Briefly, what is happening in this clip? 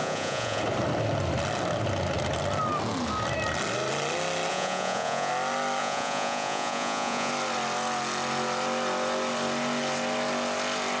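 Mud-racing trail truck's engine revving.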